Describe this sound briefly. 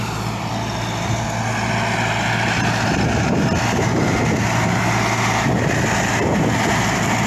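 Massey Ferguson tractor engine running steadily under load, driving a straw reaper that chops wheat stubble and blows the straw into a trolley.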